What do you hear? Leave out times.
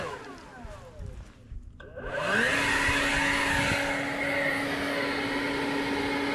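Handheld leaf blower running at full speed with a steady whine, let off and spun up again several times.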